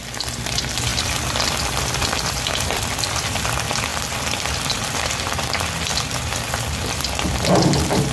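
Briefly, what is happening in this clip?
Dried fish (daing) frying in hot oil in a wok: a steady sizzle with many sharp crackles and pops.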